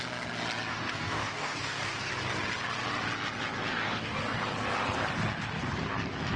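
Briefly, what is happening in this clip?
Piston-engined WWII propeller fighter flying past at an air display.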